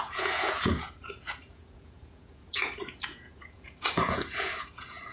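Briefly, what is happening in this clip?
Wet mouth sounds of eating a ripe, juicy mango by hand: sucking and chewing the flesh, with many sharp lip smacks.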